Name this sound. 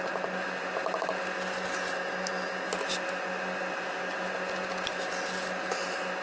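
handling noise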